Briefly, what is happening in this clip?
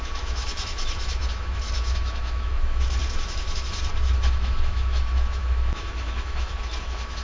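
Coloured pencil shading on drawing paper: quick scratchy back-and-forth strokes in stretches.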